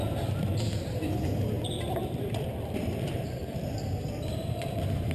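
Badminton rally on a hardwood gym court: a few sharp clicks of rackets striking the shuttlecock, with footsteps on the court, over a steady low background noise.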